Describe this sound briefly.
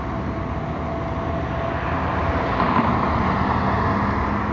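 Road traffic.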